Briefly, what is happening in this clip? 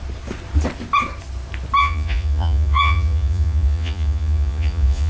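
Belgian Shepherd puppies play-fighting.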